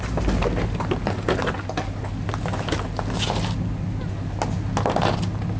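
An off-road vehicle's engine running low and steady while it crawls a rough trail, under irregular cracking and crunching, with louder crunches about three and four and a half seconds in.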